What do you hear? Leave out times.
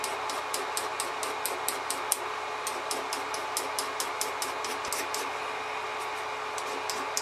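Metal lathe running as a carbide-insert tool turns a rough metal disc held in a three-jaw chuck.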